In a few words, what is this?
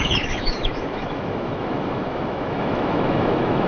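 river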